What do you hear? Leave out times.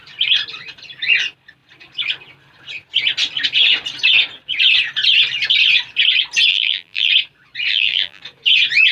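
Budgerigars chattering and warbling in fast runs of chirps, with a few short pauses between bouts.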